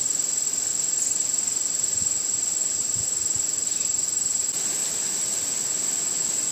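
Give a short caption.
Insects trilling in a faint, steady, high-pitched drone.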